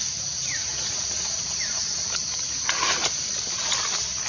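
Steady high-pitched drone of insects, with two short falling chirps in the first two seconds and a brief patch of rustling and clicks about three seconds in.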